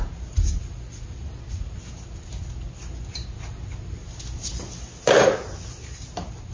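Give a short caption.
A 10 mm wrench working the positive battery terminal clamp.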